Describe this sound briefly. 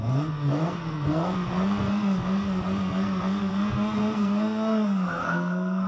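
Peugeot 104 ZS Group 2 race car's four-cylinder engine at hard throttle.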